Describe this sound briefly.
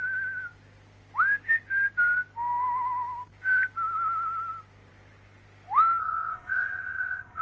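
A person whistling a slow tune in held notes with a slight vibrato, some of them slid up into from below.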